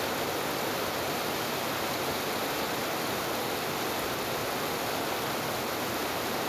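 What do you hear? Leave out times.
Steady rain falling on gravel ground and plants: an even, unbroken hiss that holds at the same level throughout.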